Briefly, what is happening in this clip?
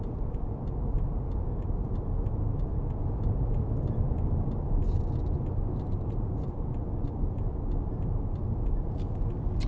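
Inside the cabin of a BMW 520d, a 2.0-litre four-cylinder turbodiesel saloon, cruising at motorway speed: a steady low rumble of engine and road noise.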